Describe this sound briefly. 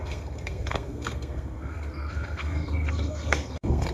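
Kittens crunching dry cat kibble from a shared tray: a rapid, irregular scatter of small crunches and clicks.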